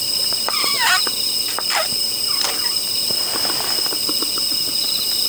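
Crickets chirping in a steady chorus. Over it come the crinkling and crackling of a plastic squeeze-tube ice pop being unrolled and squeezed, in two spells a second or so apart.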